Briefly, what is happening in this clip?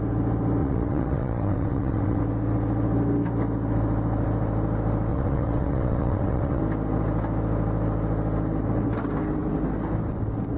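1974 Hymac 570 excavator's diesel engine running steadily under digging load, heard from the cab, with a few faint knocks from the digging gear.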